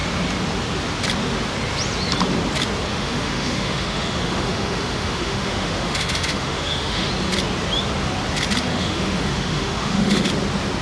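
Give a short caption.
Steady outdoor background hiss.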